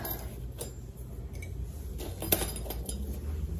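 A few faint clinks and taps of glassware and kitchen utensils being handled on a counter, over quiet room tone.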